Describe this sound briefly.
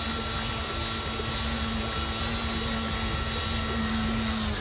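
Airboat's fan propeller engine running with a steady hum over a low rumble.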